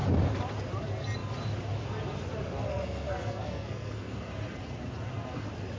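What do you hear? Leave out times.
Towboat engines running steadily at low maneuvering speed while pushing a boat lashed alongside in a hip tow.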